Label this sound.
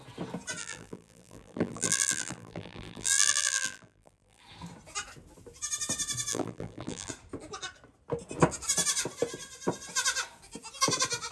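goat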